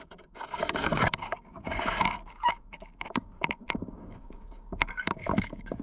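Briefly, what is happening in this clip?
Close-up scraping, rubbing and clinking of a rock climber's hands, clothing and gear against the rock while placing and clipping quickdraws under a roof. The sound comes as a dense, irregular run of scrapes and clicks with longer noisy stretches.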